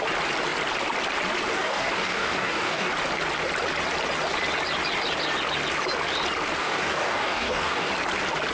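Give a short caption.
Steady sound of running water, like a flowing stream.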